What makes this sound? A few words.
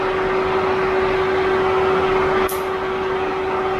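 cooling fan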